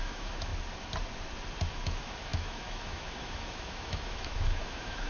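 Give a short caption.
Computer mouse clicking: about a dozen faint, sharp single clicks, spaced irregularly, over a low room hum.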